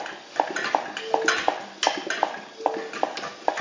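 Land Rover 300Tdi diesel engine with no pistons fitted, turned over by hand at the crank: the fuel injection pump gives a quick, uneven series of knocks, about three a second, mixed with metallic rattle from the engine lifting frame. A short metallic ring sounds twice.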